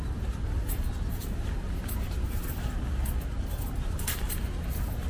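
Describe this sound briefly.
Steady low outdoor rumble, of distant traffic or wind on the microphone, with a few faint scattered ticks.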